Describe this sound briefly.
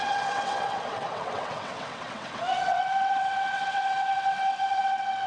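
Narrow-gauge steam locomotive whistles blowing long steady blasts.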